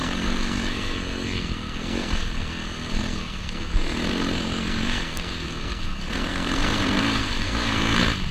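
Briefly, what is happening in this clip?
Honda CRF250R's single-cylinder four-stroke engine running under load on a dirt-bike trail ride, its pitch rising and falling again and again as the throttle is worked.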